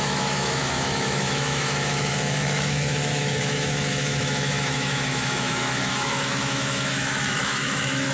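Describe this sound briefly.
Motorcycle-tricycle engine running steadily under a broad hiss.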